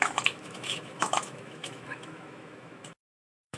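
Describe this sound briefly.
Hands kneading oiled dough in a stainless steel bowl.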